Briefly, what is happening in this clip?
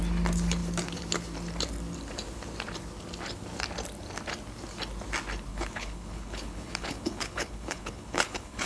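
A person chewing a mouthful of sushi roll close to the microphone, with many small irregular wet clicks and crunches of the mouth.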